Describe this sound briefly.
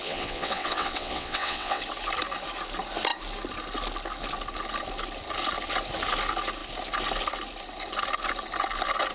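Mountain bike rolling fast down a rough, rutted dirt track, its chain and frame rattling and clinking over the bumps without pause, over a steady rush of tyre noise, heard through a camera mounted on the bike.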